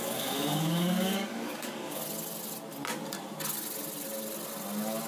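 A flat metal strip rubbed back and forth by hand on emery cloth over a steel plate, a repeated scraping, with a few sharp taps near the middle.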